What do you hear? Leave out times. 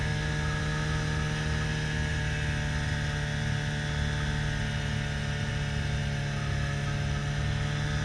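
Snowmobile engine running low and slow.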